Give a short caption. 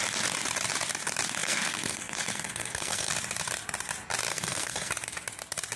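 Winda Fireworks 'Dancing with Ghosts' fountain firework crackling.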